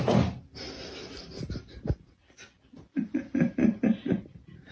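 A sudden loud breathy outburst, then a person laughing in a quick run of about six short bursts about three seconds in.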